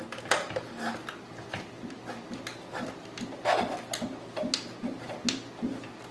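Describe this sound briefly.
Phillips screwdriver driving small mounting screws into a metal media-player casing: scattered light clicks and scrapes of metal.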